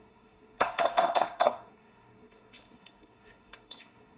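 A brown egg cracked against the rim of a glass bowl: a quick run of about six sharp glassy clinks a little after half a second in, then faint clicks of eggshell as the shell is pulled apart over the bowl.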